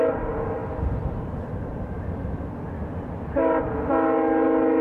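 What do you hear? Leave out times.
Air horn of VIA Rail locomotive 917, a GE P42DC, sounding a series of long and short chord blasts as the train approaches.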